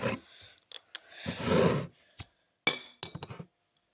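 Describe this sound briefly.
Handling noise: sharp knocks, clicks and rubbing against the phone's microphone as it is moved about, with a glass jar of scrunchies being picked up and handled.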